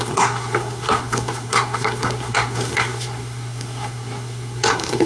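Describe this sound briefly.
Hands working control wiring on a panel.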